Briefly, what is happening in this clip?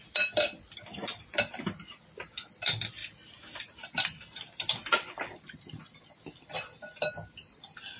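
Chopsticks and spoons clinking and scraping against porcelain bowls while eating rice porridge, in scattered taps.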